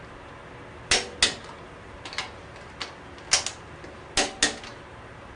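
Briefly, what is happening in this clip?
Click-type torque wrench on cylinder head bolts being taken to the final 80 ft-lb torque setting.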